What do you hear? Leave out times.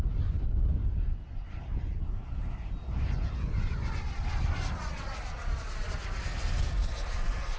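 Turbine whine of an RC model Yak-130 jet making fly-by passes.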